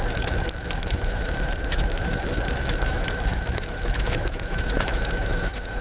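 Close-up eating sounds: chewing, then a bare hand squishing and mixing rice with curry on a plate, many small wet crackles and squelches. A steady high tone runs underneath.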